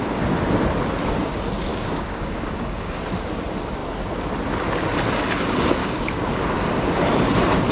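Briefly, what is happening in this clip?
Sea waves washing and breaking against rocks, swelling and easing, with wind buffeting the microphone.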